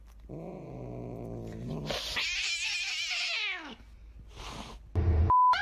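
Tabby cat growling low, then letting out a loud, wavering yowl for about two seconds. Near the end a short censor bleep sounds.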